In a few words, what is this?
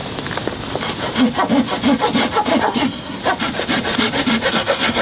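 hand saw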